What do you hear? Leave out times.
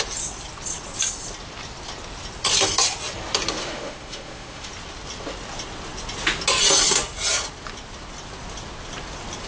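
Wire-mesh strainer scooping boiled sugar snap peas out of a pot of hot water into a stainless steel bowl: metal clinking and scraping against metal, with splashes of draining water, in several short bursts.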